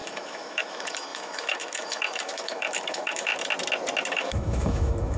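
Socket ratchet clicking rapidly, about eight clicks a second, as lug nuts are run down onto a wheel spacer's studs; the clicking stops about four and a half seconds in.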